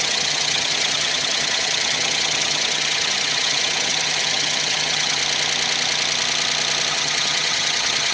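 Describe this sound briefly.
Nissan VG33E V6 idling with its right-side valve cover off, so the exposed rocker arms and hydraulic lifters are heard directly as a loud, steady mechanical clatter. The engine runs as oil works up to the right-bank rockers and lifters.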